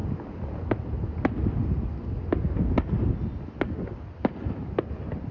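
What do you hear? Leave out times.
Aerial fireworks shells bursting.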